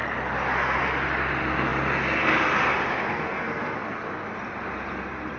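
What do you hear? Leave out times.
A large truck's engine running steadily under a constant rushing noise.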